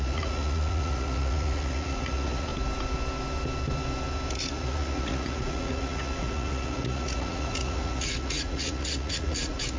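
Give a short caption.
Small screwdriver working the screws on a circuit-board module, giving sharp clicks.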